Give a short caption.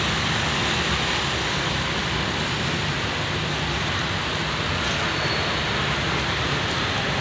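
Street-stall ambience: a steady hum of road traffic, with a few sharp metallic clinks of ladles and strainers against pots and bowls.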